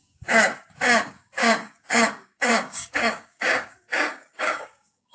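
A large eagle giving a run of about nine harsh, barking calls, about two a second, each call dropping in pitch.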